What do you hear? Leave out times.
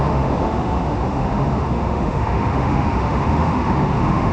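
Road traffic.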